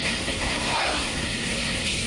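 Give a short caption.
Stainless steel pots, pans and lids clanking now and then as a small child handles them on a tiled floor.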